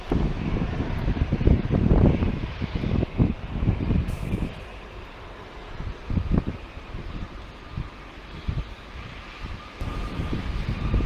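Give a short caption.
Jet aircraft engines on landing approach, a steady whine and rush.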